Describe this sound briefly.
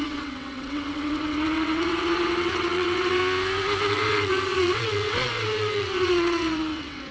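Supersport racing motorcycle engine at racing speed, revving high.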